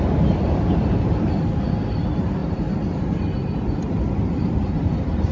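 Steady low rumble of a truck's engine and road noise, heard from inside the cab while it drives at highway speed.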